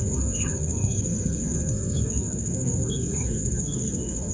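Steady, high-pitched chirring of insects with a fast pulse, and faint bird chirps here and there.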